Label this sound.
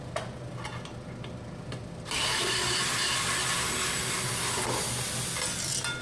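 electric screwdriver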